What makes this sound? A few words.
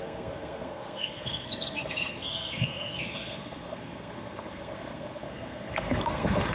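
kayak splashing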